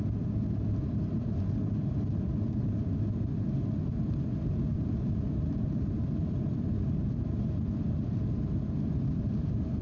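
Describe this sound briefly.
Cabin noise of a Boeing 737 airliner on its takeoff roll, heard from inside the cabin. The jet engines at takeoff thrust and the runway rumble make a loud, steady, low roar.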